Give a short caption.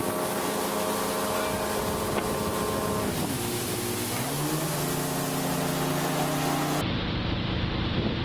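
Motorboat engine running under load while towing, with wind buffeting the microphone.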